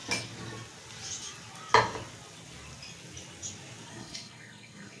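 Aluminium frying pan and a metal spoon clattering on a gas stove. A light clink comes near the start and a sharp knock about two seconds in, followed by a few faint ticks and scrapes.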